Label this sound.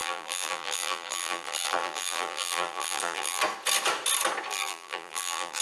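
ratchet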